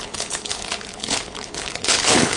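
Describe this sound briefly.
Plastic food packaging crinkling and rustling as it is handled.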